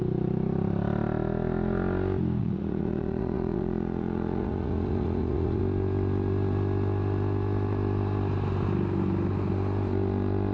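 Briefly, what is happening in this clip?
Suzuki GSX-R150's single-cylinder engine running through an aftermarket WRX GP5K1 full-system exhaust, heard from the saddle while riding. The exhaust note climbs in pitch as the throttle opens and drops sharply, again and again, as the bike accelerates and shifts through traffic.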